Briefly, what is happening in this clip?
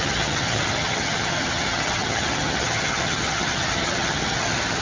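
Fountain water falling and splashing in a steady, even rush.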